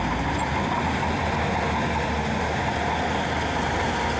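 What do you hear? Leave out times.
Heavy diesel earthmoving machinery running loud and steady.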